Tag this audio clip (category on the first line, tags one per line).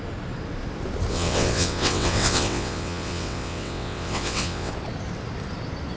Sound effects > Animals
Outdoor
Shotgun-mic
June
Albi
Early-morning
France
2025
Sunday
City
MKE600
Morning
81000
Occitanie
Hypercardioid
Tarn